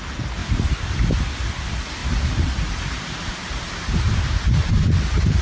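Wind buffeting the microphone outdoors, an uneven low rumble that grows stronger in the last second or two.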